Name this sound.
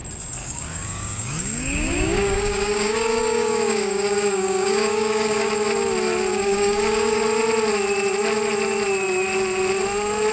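quadcopter drone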